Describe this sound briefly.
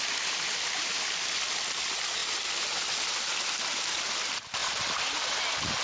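Small waterfall cascading over rocks into a creek: a loud, steady rush of water.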